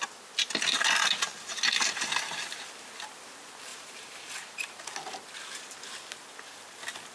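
Metal baking tray scraped and slid into a small clay oven, with clattering noise for about two seconds. A few faint taps and scrapes follow.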